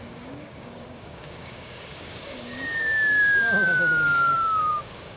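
A high whistle sliding steadily down in pitch for about two seconds over a loud rushing hiss, both cutting off suddenly together near the end, with laughter underneath.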